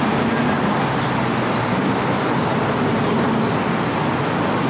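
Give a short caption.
Steady road traffic noise from a city road bridge.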